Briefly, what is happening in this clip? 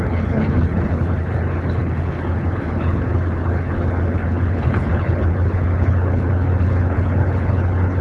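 Steady low drone of a Toyota car's engine and tyre noise heard inside the cabin while driving.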